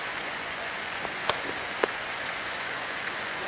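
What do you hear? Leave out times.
A steady hiss with a few light, sharp ticks scattered through it.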